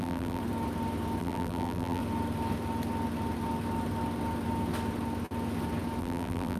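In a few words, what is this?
washing machine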